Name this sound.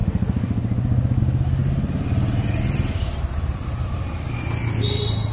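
motorcycle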